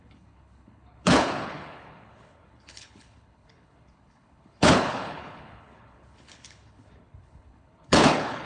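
Three-volley rifle salute by a military funeral firing party. Three single sharp cracks of several rifles fired together, about three and a half seconds apart, each ringing away over about a second.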